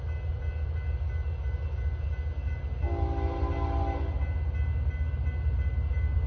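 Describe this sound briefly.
Approaching diesel freight locomotive sounding its multi-note air horn in the grade-crossing pattern.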